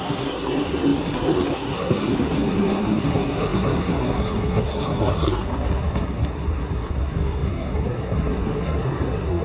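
Modern low-floor electric tram braking to a stop, its traction motors whining and falling in pitch over the first half, then a steady low rumble as it stands at the platform. A few sharp clicks near the end.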